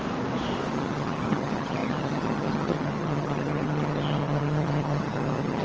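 Outdoor lakeside ambience: a steady low hum of a distant engine, with another droning tone coming in about halfway, and short bird chirps every second or two.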